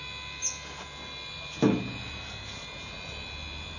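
Steady electrical hum with several faint high whining tones, broken by one short low thump about two seconds in.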